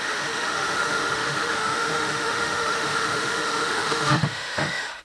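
DeWalt 12V cordless drill in low gear (speed one), driving a one-inch spade bit through a wooden board under steady load with a continuous motor whine. About four seconds in, the sound changes as the bit finishes the hole, and the motor stops just before the end.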